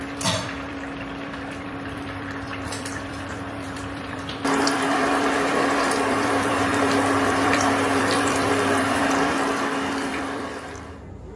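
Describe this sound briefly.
Eggs sizzling in a pan on an induction hob.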